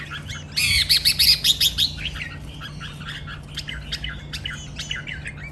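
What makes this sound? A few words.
bulbul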